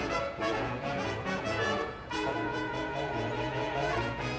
Ryan Quigley, Paul Towndrow, Konrad Wiszniewski, Allon Beauvoisin
Tallinn, Estonia, April 2011